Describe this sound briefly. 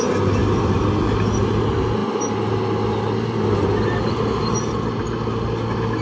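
Heavy diesel earthmoving machinery running steadily at a constant engine speed.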